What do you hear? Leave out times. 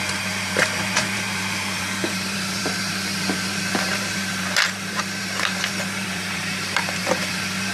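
Scattered clicks and knocks of hands handling a hard plastic RC car body shell close to the microphone, over a steady low hum.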